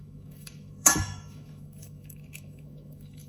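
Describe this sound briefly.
A knife cutting through a lemon in a short rasping stroke.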